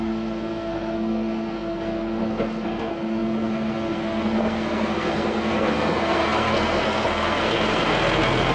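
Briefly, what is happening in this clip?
Farm machinery running steadily under an engine's steady hum.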